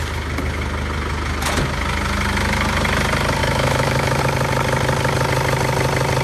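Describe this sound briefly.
Mercedes-Benz OM611 2.2 CDI four-cylinder common-rail diesel idling steadily, heard close at the engine bay.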